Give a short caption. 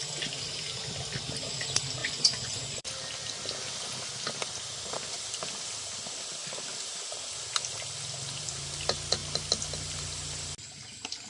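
Water running from a tap into a sink, splashing steadily, with small clinks on top.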